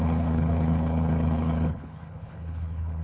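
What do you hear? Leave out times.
Heavy diesel truck engine pulling steadily, heard from inside the cab, its note dropping off sharply several times and picking up again.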